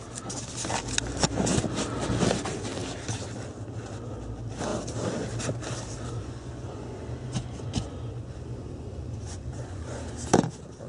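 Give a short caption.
Camera handling noise: scraping and rubbing as a handheld camera is moved about and set down on a car's floor carpet, with several sharp knocks.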